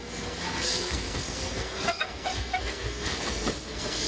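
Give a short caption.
Running sound inside the lead motor car of a Sotetsu 5000 series electric train. The whine of its Toyo Denki VVVF inverter motors and right-angle cardan drive comes as steady tones that rise slowly in pitch, over a constant rumble of wheels on rail with scattered clicks from rail joints.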